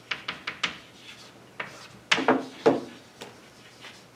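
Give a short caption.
Chalk writing on a blackboard: irregular sharp taps and short scratches of the chalk, coming in quick clusters with brief pauses between words.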